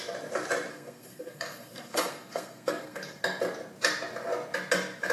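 Irregular small clicks and knocks of a cable and plastic connector being handled while an HDMI cable is plugged into the back of a TV.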